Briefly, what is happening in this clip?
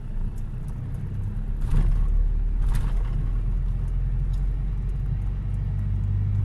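A 4-tonne truck's diesel engine running at low speed, heard inside the cab as the truck rolls slowly through a parking lot.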